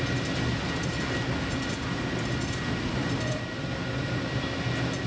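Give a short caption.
Tunnelling machine's boom-mounted rotary cutter head grinding into rock, a steady grinding noise with a constant high whine running through it.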